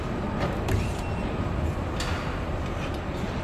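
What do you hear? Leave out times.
Car assembly-line noise: a steady hum with scattered metallic clanks and clicks and short hisses of compressed air from pneumatic tools.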